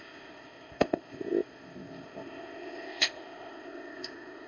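A metal spoon clicking sharply against a glass bowl twice, about a second in and again past three seconds, with soft scraping in between as mayonnaise is scooped and spread on toast.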